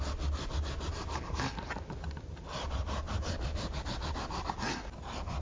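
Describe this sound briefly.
A serrated knife sawing through the skin of a small pumpkin on a wooden chopping board, in quick, even back-and-forth strokes as the peel is sliced off.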